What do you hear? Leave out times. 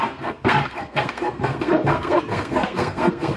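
Knife sawing through the wall of a large plastic water-cooler jug, the thin plastic scraping and crackling with each stroke.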